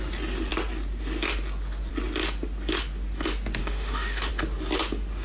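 A mouthful of frozen ice topped with frozen passion fruit being chewed, with sharp, crackly crunches about once or twice a second as the ice breaks between the teeth.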